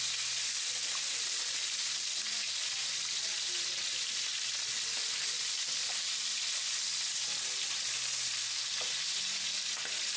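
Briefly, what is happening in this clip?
Chicken pieces and garlic cloves frying in olive oil in a paella pan: a steady sizzle with a few faint clicks.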